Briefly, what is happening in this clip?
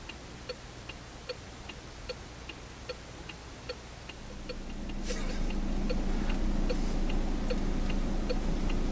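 A car's indicator flasher relay clicking in an even, steady rhythm inside the stopped car's cabin.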